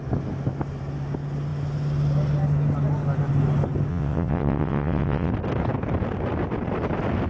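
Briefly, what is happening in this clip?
Wind buffeting the microphone with road noise from a moving car.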